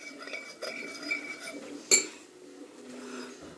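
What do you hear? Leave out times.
Metal spoon stirring in a small porcelain bowl, clinking against its sides with a bright ring.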